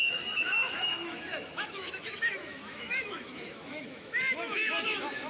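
A single whistle blast, one steady high note lasting about a second, just after the start, amid players shouting to each other across a football pitch during a training scrimmage.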